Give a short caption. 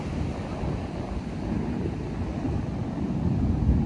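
Ocean surf breaking and washing up a sandy beach.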